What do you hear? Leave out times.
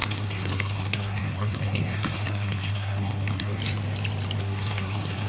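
Coconut water trickling from holes pierced in a coconut into a stainless-steel tumbler, splashing and dribbling.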